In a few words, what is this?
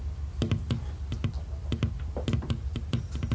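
clicks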